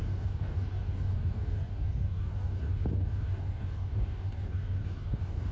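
Steady low rumble of a ship's engine, heard on deck of the vessel, with a faint steady whine above it and a couple of soft knocks, one about two and a half seconds in.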